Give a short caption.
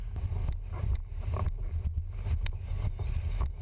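Water rushing and splashing around a windsurf board under sail, with a low rumble and many short knocks as the board and rig move, picked up by a camera mounted at the mast foot.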